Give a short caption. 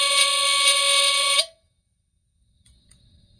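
Honeywell CD200A smoke detector's Kobishi CLB-27 brass squealer horn, with the cover off, sounds a steady, raspy alarm tone on its test button.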